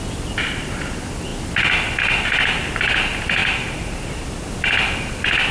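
A small animal, likely a woodland bird, giving short rattling calls, about eight of them in irregular bunches, over a low steady rumble of wind on the microphone.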